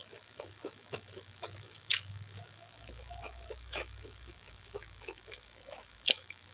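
Close-up eating sounds: wet chewing with mouth clicks and lip smacks, and fingers working rice on a tray. An irregular run of short clicks, the sharpest about six seconds in as a handful goes into the mouth.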